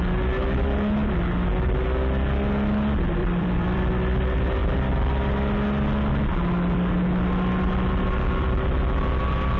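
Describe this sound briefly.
Porsche 991 GT3 Cup's 4.0-litre flat-six on straight exhaust pipes, heard from inside the cabin, pulling hard: the revs climb in repeated rising sweeps, each cut off by a quick upshift.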